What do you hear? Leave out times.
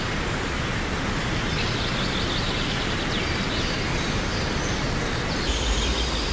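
Outdoor ambience: a steady hiss of background noise with scattered faint bird chirps and twitters.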